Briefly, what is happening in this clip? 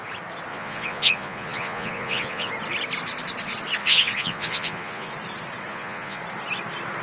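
Budgerigars chirping and chattering close by, in many short calls with quick runs of rapid ticks.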